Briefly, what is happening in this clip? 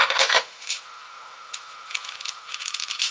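Sharp plastic clicks and knocks as a GiiKER i3SE smart cube is handled and unclipped from its charging clip.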